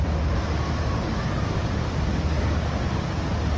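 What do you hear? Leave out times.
Steady rushing of water pouring from the spouts and fountains of a water-park play structure into its shallow splash pool, with a low steady rumble underneath.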